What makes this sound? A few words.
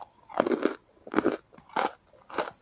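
chewing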